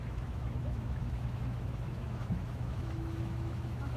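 The swollen Rhine in flood, its fast current flowing past the flood wall as a steady low rush. A short, faint steady tone sounds about three seconds in.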